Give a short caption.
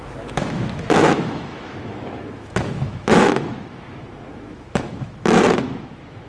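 Aerial firework shells bursting overhead.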